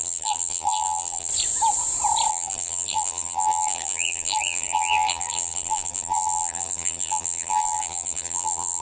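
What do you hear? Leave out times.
Bushveld dawn chorus.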